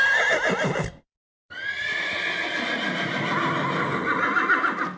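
A horse whinnying twice: a short neigh of about a second, then after a brief pause a longer, wavering neigh lasting over three seconds.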